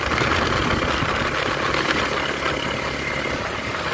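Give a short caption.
Road noise heard from inside a moving vehicle: the engine runs and the tyres and wind hiss steadily.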